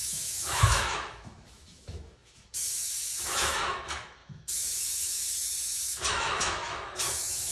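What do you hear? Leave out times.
Graco 495 airless paint sprayer hissing through a 310 fine-finish low-pressure tip as the gun's trigger is pulled and released.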